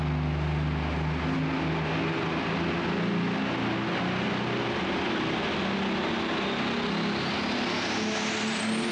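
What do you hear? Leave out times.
Ford pulling tractor's engine running at full throttle under load as it pulls a weight-transfer sled down the track.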